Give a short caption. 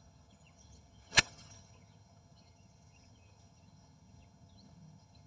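A golf iron striking the ball on a full swing.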